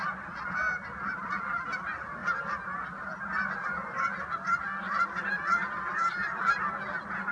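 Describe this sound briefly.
A large flock of geese honking in flight, many birds calling over each other in a dense, unbroken chorus.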